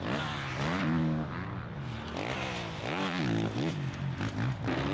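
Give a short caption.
Motocross bike engines revving hard and shutting off again and again, the pitch climbing as the throttle is held open and falling away when it is closed for jumps and corners.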